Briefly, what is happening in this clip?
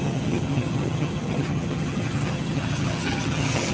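Freight train of covered hoppers and tank cars rolling past, its wheels running and clattering steadily on the rails.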